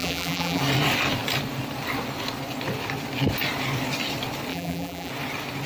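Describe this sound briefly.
Steady low hum of a giant honeybee (Apis dorsata) colony on its open comb, stirred up by smoke. Leaves and twigs rustle in several short bursts, with a few sharp clicks.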